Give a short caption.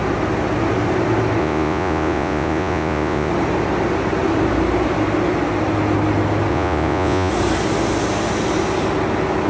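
Truck-mounted mobile crane's engine running steadily with a low hum as the crane holds and moves an overhead crane girder.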